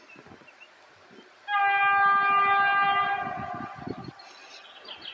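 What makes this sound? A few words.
train horn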